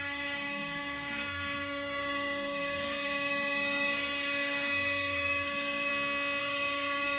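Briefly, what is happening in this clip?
Water-cooled 1.5 kW CNC router spindle driving a quarter-inch three-flute carbide end mill through aluminium plate: a steady whine with several pitches over the hiss of the cut.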